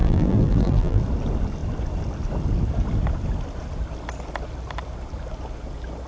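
Wind rumbling on the microphone over water lapping around a kayak, louder at first and easing off, with a few faint light knocks.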